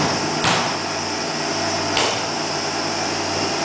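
Steady mechanical hum of a fan or cooling unit, with two short knocks, one about half a second in and one about two seconds in.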